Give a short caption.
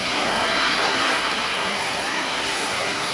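Airbus A380 jet engines running steadily at taxi power, a dense whine and rush, with the wet taxiway adding spray.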